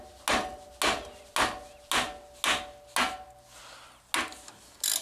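Hammer blows on the brake caliper of a Mazda MX-5 NB, knocking it to free it from the disc: about two sharp strikes a second, each with a brief metallic ring, then a short pause and two more blows near the end.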